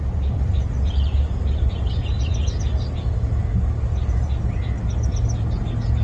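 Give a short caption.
Outdoor vegetation ambience: insects chirping in rapid clusters of short, high ticks and trills, with a few brief bird chirps, over a steady low rumble.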